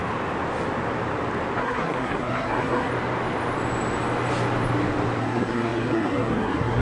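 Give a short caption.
Steady road traffic noise rising from a main road below.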